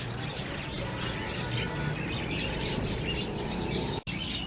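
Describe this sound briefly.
Many small caged finches chirping together in quick, high, overlapping calls over a low steady background.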